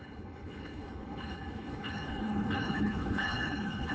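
An NJ Transit train pulling into the station platform, a rumbling rush that grows louder as it comes in. High metallic squealing tones from its wheels and brakes come and go over the rumble and grow stronger about halfway through.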